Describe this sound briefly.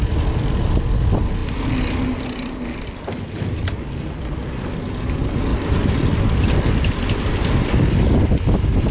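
Wind buffeting the microphone of a handlebar-mounted camera on a moving bicycle, with a continuous low rumble. Spells of rapid clicking or rattling come from the bike.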